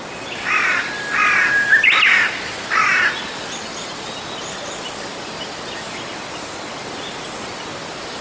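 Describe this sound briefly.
Japanese bush warbler (uguisu) singing.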